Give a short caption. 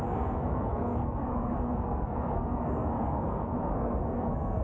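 Wind buffeting the microphones of an Insta360 One X2 360 camera on a moving bicycle, a steady low rumble.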